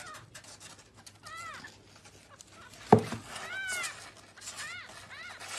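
Newborn kitten mewing: about four short, high-pitched cries that rise and fall. Scratching and rustling on cardboard, with one sharp knock about three seconds in.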